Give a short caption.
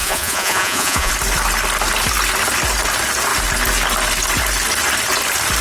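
Spring rolls deep-frying in hot oil in a frying pan.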